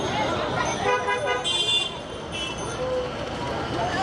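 Street traffic with vehicle horns tooting: a longer toot about a second in, then two shorter, higher-pitched toots, over a background of traffic and people's voices.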